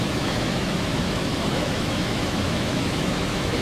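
Steady rushing air noise from a robotic brake-disc spray-painting booth, constant throughout.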